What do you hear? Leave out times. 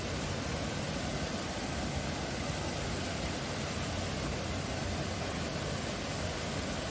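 Benang Kelambu waterfall rushing steadily, a wide sheet of water pouring over a stone ledge and crashing into the pool below.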